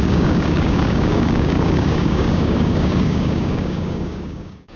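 Motorcycle engine and wind noise while riding on the open road, a steady roar that fades out near the end, followed by a short whoosh.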